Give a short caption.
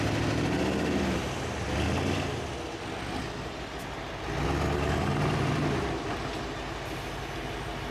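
Diesel engines of heavy off-road trial trucks revving and labouring under load as they crawl over steep dirt obstacles, the engine note rising and falling with the throttle.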